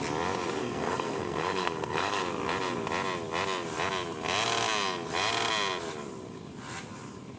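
Motorcycle engine revved up and down over and over, about twice a second, then dying away over the last couple of seconds.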